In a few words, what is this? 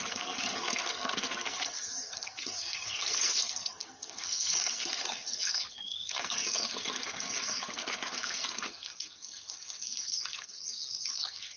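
water tap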